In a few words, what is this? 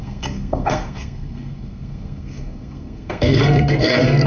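hand file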